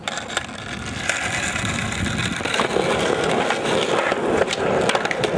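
Skateboard wheels rolling over rough asphalt: a steady grinding rumble with scattered clicks, getting louder about halfway through.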